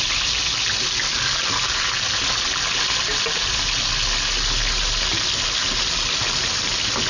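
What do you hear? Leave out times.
Food frying in hot oil in a pan, a steady loud sizzle.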